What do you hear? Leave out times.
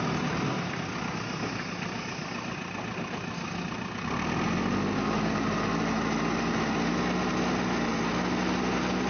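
JCB backhoe loader's diesel engine revving up in several short surges as the machine moves off.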